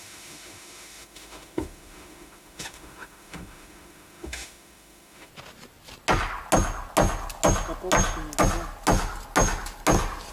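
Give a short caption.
Hammer nailing together a frame of wooden poles.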